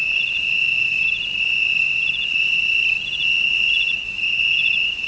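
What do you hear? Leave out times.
Wild ambience.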